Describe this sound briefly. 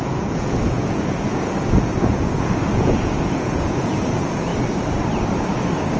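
Distant jet engines of an Airbus A321-211 (CFM56-5B turbofans) running at low power as the airliner taxis onto the runway, heard as a steady rush.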